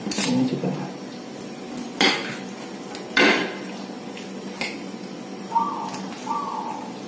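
Metal spoon and fork clinking against a ceramic plate while instant noodles are tossed and mixed: a few sharp clinks, the loudest about three and a half seconds in. Near the end comes a string of short squeaks, about one a second or a little faster.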